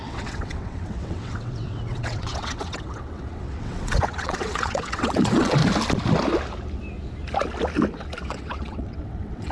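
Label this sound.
fish splashing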